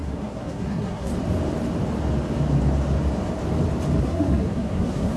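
Inside a Class 720 Aventra electric multiple unit running along the line: a steady low rumble of the wheels on the track, with a faint steady hum above it.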